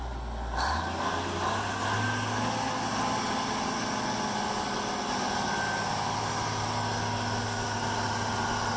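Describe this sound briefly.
Cummins six-cylinder diesel of a 1994 Case IH 9270 Steiger four-wheel-drive tractor running just after a start, first at a low steady idle.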